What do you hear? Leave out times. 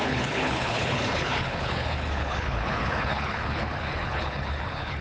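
John Deere hot farm pulling tractor's turbocharged diesel engine running at high, steady revs under load, with a steady turbo whistle, heard from on board.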